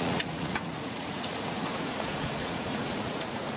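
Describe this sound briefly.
A heavy hailstorm with rain: a dense hiss of falling precipitation, broken by many sharp ticks of hailstones striking the ground and a car.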